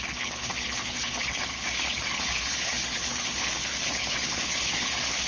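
Chicken wings coated in potato starch deep-frying in hot oil: a steady sizzle thick with small crackles.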